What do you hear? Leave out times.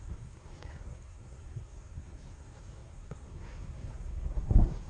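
Footsteps on dry leaf litter and dirt along a forest trail, irregular and soft, over a steady low rumble on the handheld camera's microphone.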